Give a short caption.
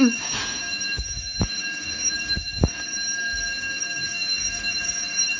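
Fire alarm sounding continuously, a steady high-pitched tone.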